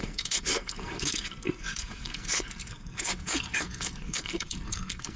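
People sucking cooked freshwater snails (ghonghi) out of their shells: many short, sharp slurps and clicks at an irregular pace, with chewing.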